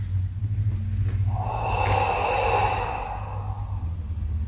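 A slow, controlled breath in a martial-arts breathing exercise: one long, faint exhale starting about one and a half seconds in and lasting about two seconds. A steady low hum runs underneath.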